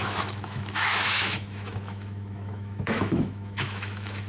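Packaging handling as a laptop in foam end caps and a plastic bag is slid out of its cardboard box: a brief scraping rustle about a second in, then a few knocks and bumps about three seconds in.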